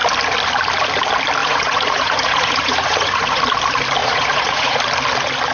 見學中心紙教堂, 桃米里 Puli Township - Aqueduct
Aqueduct, Flow sound
Zoom H2n MS+XY
Nantou County, Puli Township, 桃米巷52-12號, 19 May